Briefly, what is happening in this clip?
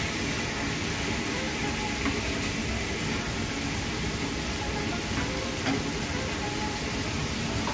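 Thin slices of marinated beef sizzling steadily in a frying pan as they are stirred with wooden chopsticks, with a few sharp clicks of the chopsticks against the pan.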